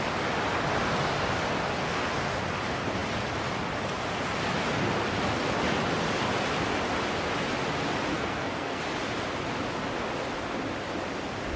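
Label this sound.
ocean waves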